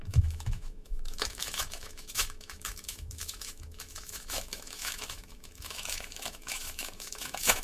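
Foil trading-card pack wrappers being torn open and crinkled by hand: a dense, continuous crackle, with one sharp crackle near the end.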